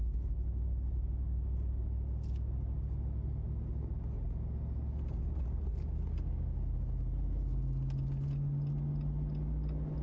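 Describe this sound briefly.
Jeep Wrangler driving: a steady, loud low engine and road rumble.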